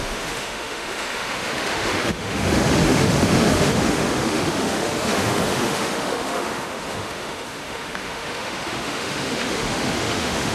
Jobourg, France - Plage Cobourg
Waves with soft stones, Zoom H6